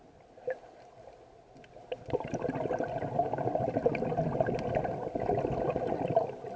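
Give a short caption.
Scuba diver breathing through a regulator underwater.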